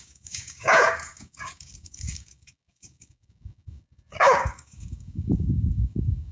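Yellow Labrador barking twice, two single sharp barks about three and a half seconds apart. A low rumble follows near the end.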